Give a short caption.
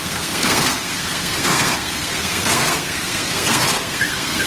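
Automatic carton folder gluer running, belts and rollers carrying corrugated carton blanks through.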